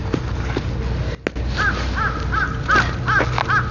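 A bird calling six times in quick succession, short arched calls about two fifths of a second apart, over faint outdoor background, with a sharp click about one and a half seconds in.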